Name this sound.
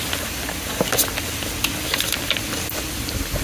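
paper handling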